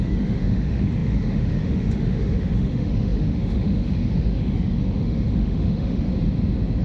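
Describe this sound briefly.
Steady cabin noise of a passenger aircraft in flight: a constant low rumble of engines and rushing air, with a faint steady hum on top.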